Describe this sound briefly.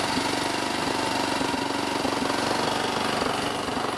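A 7¼-inch gauge miniature train in motion, heard from the carriage: a steady, fast rattle and clatter of wheels and carriage on the track, with an engine-like drone under it.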